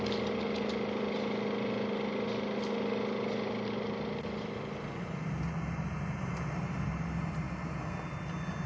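A steady mechanical hum, which changes about four and a half seconds in to the low drone of a Ford van's engine heard from inside the cab as the van drives slowly.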